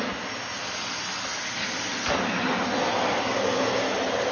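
Dyson vacuum cleaner running with its brush bar switched off, a steady rushing hiss of suction airflow as it picks up dirt; the hiss brightens a little over two seconds in.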